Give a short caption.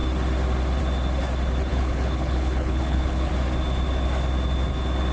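Concrete mixer truck's diesel engine running steadily, driving the turning drum as it discharges concrete down the chute.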